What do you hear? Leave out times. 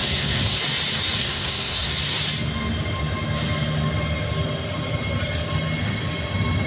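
WAG-12 twin-section electric freight locomotive passing slowly at close range, with a steady high whine.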